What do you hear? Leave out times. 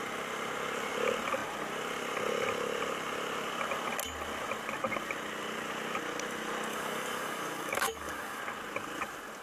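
Snowmobile engine running while riding along a snowy trail, its note rising and easing in uneven pulses.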